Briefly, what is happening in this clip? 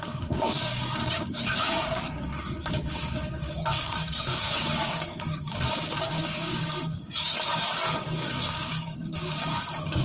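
Hands crumbling and squeezing soaked pure cement in a basin of water, with wet squelching, sloshing and crumbly crackles that come and go irregularly.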